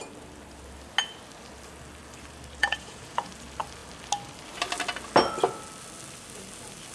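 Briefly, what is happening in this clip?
A spatula scraping and tapping on a round tabletop griddle pan as fried rice is stir-fried, over a steady sizzle.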